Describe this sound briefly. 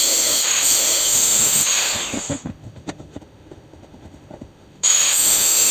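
Angle grinder's abrasive disc cutting through a steel pipe, a steady high-pitched grinding.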